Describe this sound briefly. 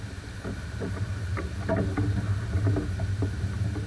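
Wind buffeting the microphone as a steady low rumble.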